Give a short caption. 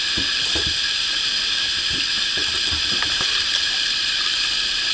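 Four-week-old puppies wrestling on carpet: scattered soft taps and scuffles.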